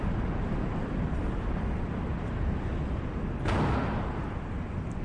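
Delta IV Heavy's three RS-68 rocket engines firing in flight: a steady, deep rumbling noise, with one brief louder crackle a little under three and a half seconds in.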